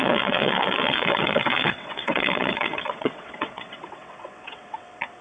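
Paramotor trike rolling out over rough grass with its engine dead, a loud rattling rumble of the frame and wheels. It stops about one and a half seconds in, comes back in a shorter burst, then gives way to scattered light clicks as the trike comes to rest.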